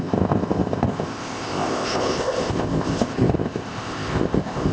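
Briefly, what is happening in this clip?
City bus running, with engine and road noise and people talking.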